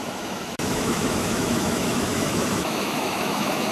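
Mountain waterfall, partly iced over, rushing steadily into its plunge pool. It gets louder about a second in.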